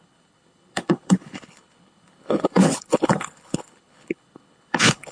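About eight scattered, irregular clicks and short knocks, two louder ones about three and five seconds in: computer mouse clicks and small handling noises at the desk.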